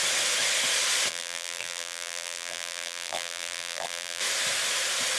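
Ground beef with leeks and spices sizzling steadily in a frying pan on high heat, being stirred, with a few short sharp ticks of the utensil against the pan.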